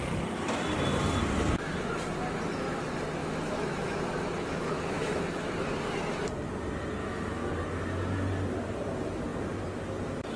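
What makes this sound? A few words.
street traffic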